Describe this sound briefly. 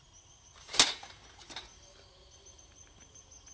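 Scattered light metal clicks and knocks from hands working at a trackside railway point indicator and its lamp.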